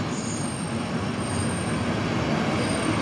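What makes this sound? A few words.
train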